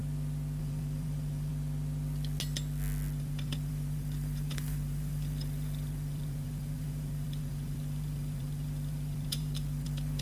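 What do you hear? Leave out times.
Steady electrical mains hum with no speech, broken by about seven short, sharp clicks spread at uneven intervals.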